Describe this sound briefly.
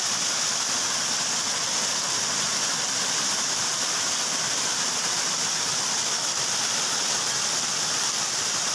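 Water rushing and splashing in a small river or stream, a loud, steady hiss of running water.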